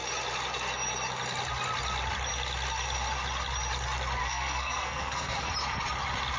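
Fiat-Allis crawler tractor's diesel engine running steadily under load as it pulls a deep plough through the soil.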